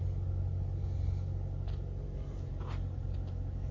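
2020 Jeep Rubicon engine idling steadily, heard from inside the cabin as a low, even hum, with no strange noises. Two faint clicks come near the middle.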